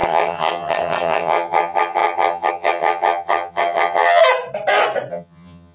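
Aseel rooster calling: a rapid string of short clucks at an even pitch, about five a second, for some four seconds, then one louder, longer call with a bending pitch that stops shortly before the end.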